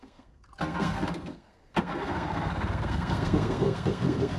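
Small boat motor being started: it fires for under a second and dies, then catches about two seconds in and keeps running steadily, churning the water at the stern.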